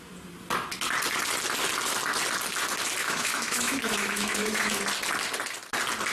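Audience applauding: dense hand-clapping that starts under a second in and runs until near the end, with a voice heard briefly through it near the middle.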